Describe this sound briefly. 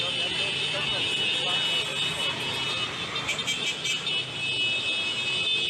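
Many motorcycle horns honking at once in a continuous, overlapping din over the running engines of a long line of small motorcycles.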